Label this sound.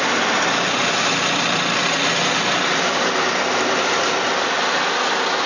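drill press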